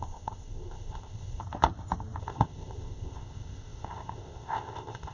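Light clicks and rustles of hands knotting cotton fabric strips onto a wire wreath frame, with one sharper click just under two seconds in.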